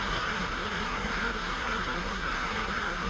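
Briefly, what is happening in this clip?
Sport motorcycle cruising at road speed: steady engine running and rushing wind noise.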